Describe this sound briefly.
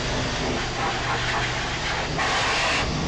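High-velocity pet dryer blowing air through its hose onto a dog's coat: a loud, steady rush of air over a constant motor hum.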